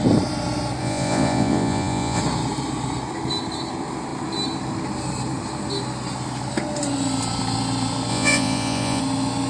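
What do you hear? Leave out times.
JCB tracked excavator's diesel engine running steadily as it digs and loads.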